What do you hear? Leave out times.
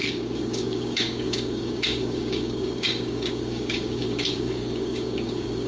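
Pembroke Welsh Corgi chewing a beef Achilles tendon chew.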